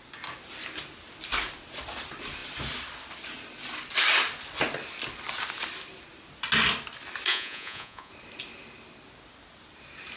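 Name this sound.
power drill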